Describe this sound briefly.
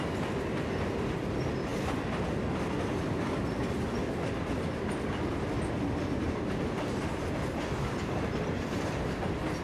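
Freight cars of a mixed freight train (centerbeam flatcars, boxcars, covered hoppers and tank cars) rolling past at steady speed. The wheels make a continuous rumble on the rails, with occasional faint clicks.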